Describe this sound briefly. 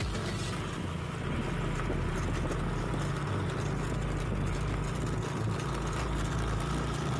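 Yamaha Jupiter motorcycle engine running steadily as it rides along a concrete road, heard as a loud, steady low rumble.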